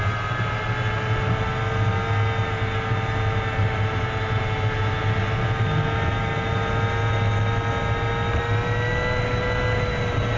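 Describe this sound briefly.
Steady engine and road drone heard inside a truck's cab at expressway speed: a low hum with several held tones that drift slightly in pitch.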